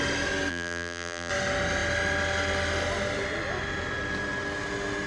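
Radio-controlled scale model helicopter in flight: a steady whine from its drive and rotors, with several held tones, dipping a little in loudness through the middle.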